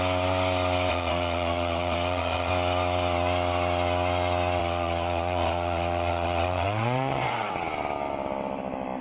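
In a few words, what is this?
ice auger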